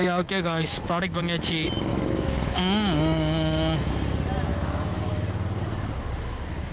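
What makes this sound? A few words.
motorcycle engine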